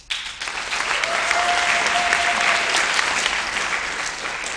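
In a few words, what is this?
applause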